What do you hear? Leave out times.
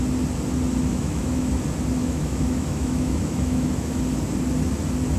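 Siemens S200 light rail vehicle heard from inside the passenger cabin while running: a steady rumble from the wheels and running gear with a steady high whine.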